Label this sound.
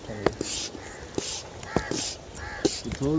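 air pump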